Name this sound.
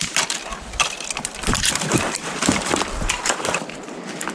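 leaves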